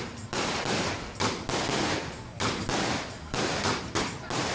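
Aerial firework shells bursting in quick, irregular succession, roughly two to three sharp bangs a second, each followed by a hiss that fades away.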